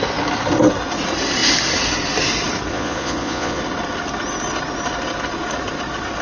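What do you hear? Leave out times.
Sporadic small metal clicks and taps as wheels are fitted onto a diecast toy car's axles and the axle ends are crimped with flat-filed pliers.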